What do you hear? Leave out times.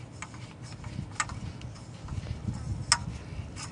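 A spin-on oil filter being turned by hand on its engine mount.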